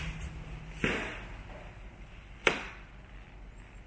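Footsteps and knocks on a hard laminate floor in an empty house: three separate knocks, the last and sharpest about two and a half seconds in.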